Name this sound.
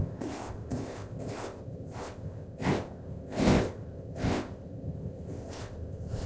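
broom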